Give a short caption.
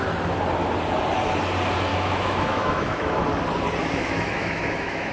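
Traffic crossing a highway bridge.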